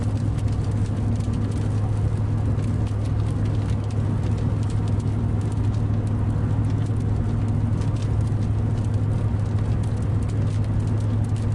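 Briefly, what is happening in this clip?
Rain pattering on a moving car's windshield and roof, heard inside the cabin as many small ticks over a steady drone of engine and tyres on wet road.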